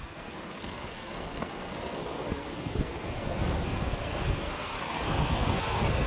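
Wind buffeting the camera microphone over the rumble of a mountain bike rolling down a rocky trail. The hiss grows louder toward the end, then the sound cuts off abruptly.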